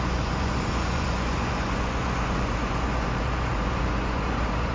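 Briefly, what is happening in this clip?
Farm vehicle engines running.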